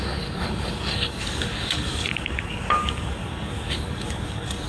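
Scattered light metallic clicks and taps of hand tools working on bolts, the sharpest about two seconds in and one just before three seconds that rings briefly, over a steady low hum.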